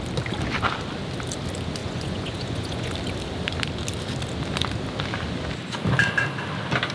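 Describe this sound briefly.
Camp cooking.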